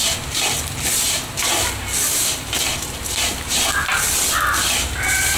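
Wooden spatula stirring and scraping grated coconut and curry leaves as they fry in a stainless steel kadai, in strokes about twice a second. A few short high calls sound in the background near the end.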